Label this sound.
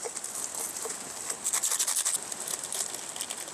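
clicks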